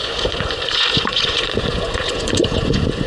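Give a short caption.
Mountain-river current heard from underwater: a muffled, continuous gurgling rush with many irregular clicks and knocks, swelling louder a few times.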